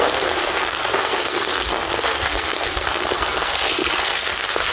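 Fresh curry leaves deep-frying in hot groundnut oil, a dense, steady crackling and sizzling. The crackle means the leaves are still frying; once it stops, all the leaves are fried crisp.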